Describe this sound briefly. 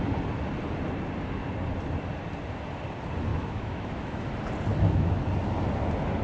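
Wind rushing on the microphone over bay water lapping.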